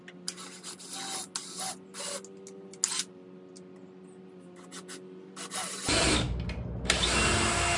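Cordless drill with a 3/16-inch bit drilling pilot holes for a wall bracket: several short bursts of the motor, then two longer runs near the end.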